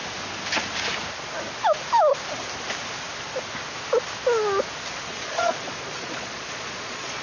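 Month-old puppies whimpering: short, high whines that fall in pitch, the two loudest together about one and a half seconds in and a few softer ones around the middle. A single sharp click comes just before the first whines, over a steady hiss.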